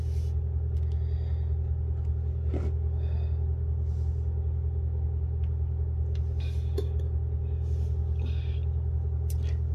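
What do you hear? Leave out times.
A steady low mechanical hum, unchanging throughout, with a few faint clicks and rustles over it.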